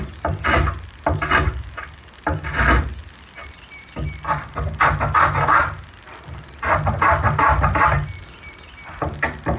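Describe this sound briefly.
Lie-Nielsen 60-1/2 rabbeting block plane cutting a chamfer on a wooden chair leg. It goes in bursts of quick, short scraping strokes with short pauses between the bursts.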